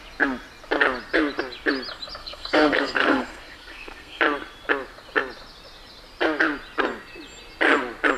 Green Frogs, Ellen Brown Lake Road
Green Frogs and various bird species call and sing before a summer sunrise. Ellen Brown Lake Road, Pictou County Nova Scotia.
World Listening Day
NS, Canada, 18 July